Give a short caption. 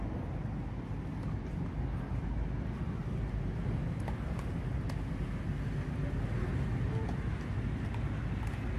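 Steady road traffic noise: motor vehicle engines running.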